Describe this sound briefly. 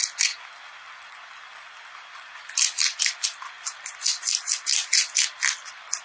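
A rabbit chewing crunchy vegetable close to the microphone.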